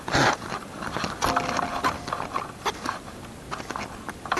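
Handling noise of a fishing rod and reel held in the hands: a short rustle near the start, a sharp metallic click with a brief ring about one and a half seconds in, then scattered light ticks.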